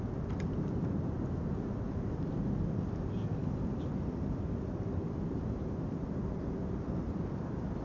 berlin, plänterwald: spree - the city, the country & me: spree river bank
cracking ice of the frozen spree river, some joggers, dry leaves of a tree rustling in the wind, distant drone from the power station klingenberg
the city, the country & me: january 26, 2014